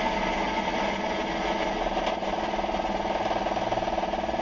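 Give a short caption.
Helicopter engine and rotor noise heard from inside the cabin in flight: a steady whine of several held tones over a rushing hiss.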